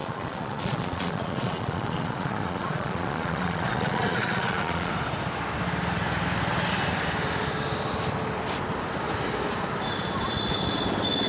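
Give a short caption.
Motorcycle riding along a busy road: steady engine hum under a rush of wind and traffic noise, heard from the bike itself.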